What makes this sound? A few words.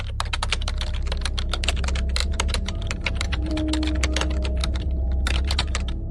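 typing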